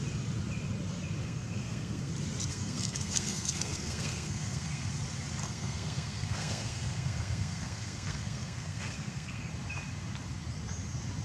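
Outdoor background sound: a steady low rumble, with faint short high chirps repeating in runs a few times and a few light clicks.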